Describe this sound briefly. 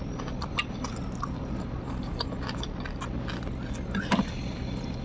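Close-up chewing and crunching from eating crispy flour-battered fried salted fish with rice by hand, with scattered crunches and clicks over a steady low hum.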